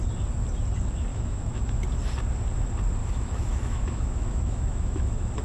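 Steady high-pitched insect trilling, unbroken throughout, over a low rumble and a few faint clicks.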